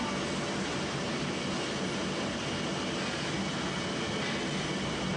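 Wood pellet production line machinery running: a steady, even mechanical noise with a low hum that does not change.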